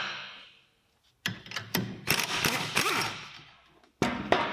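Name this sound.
socket wrench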